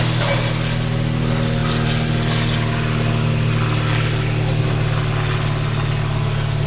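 Freight train tank cars rolling slowly past a grade crossing, heard from inside a car. There is a sharp metallic clank at the very start, then a steady low rumbling hum with a few faint ticks.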